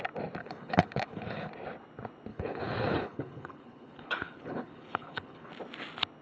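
Bush washing machine after its final spin: irregular light clicks and knocks, with a short rush of noise about two and a half seconds in.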